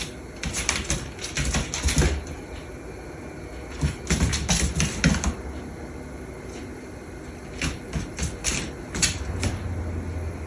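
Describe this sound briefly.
A cat's claws and paws skittering and tapping on a hardwood floor as it pounces and scrambles, in three quick flurries of clicks.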